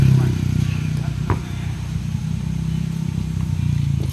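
A vehicle engine running steadily, loudest at the start, with one sharp knock about one and a half seconds in from the ball in play.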